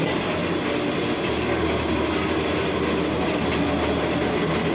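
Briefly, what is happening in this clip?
Motorized cassava-flour roasting pan running: a belt-and-pulley-driven rotating arm drags paddles around through the toasting flour, giving a steady mechanical noise.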